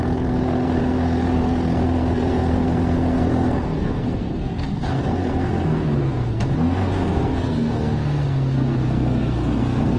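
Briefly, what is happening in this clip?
Small Tao Tao ATV engine running while riding a dirt trail, its pitch rising and falling with the throttle. A dirt bike's engine runs close by at times.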